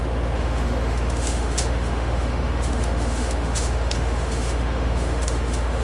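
Scissors snipping through raffia loops: several separate sharp snips, irregularly spaced, over a steady low hum.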